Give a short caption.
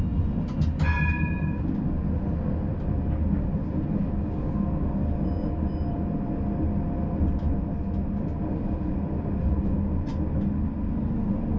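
Siemens Combino tram.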